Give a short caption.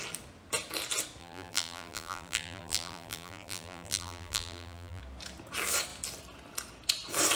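Close-miked chewing and wet mouth sounds of a person eating braised pork and rice, many quick sharp clicks and smacks.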